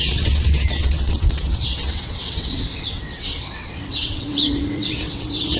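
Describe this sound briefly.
Eurasian blackbird at its nest: repeated short bursts of rapid wing flapping and rustling of twigs.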